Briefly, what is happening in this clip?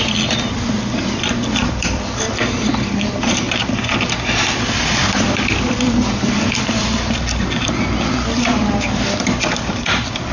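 Small, sharp clicks and taps of a plastic pry tool and fingertips on a phone's logic board, pressing a flex-cable connector down into its socket. They come irregularly, a few of them louder than the rest.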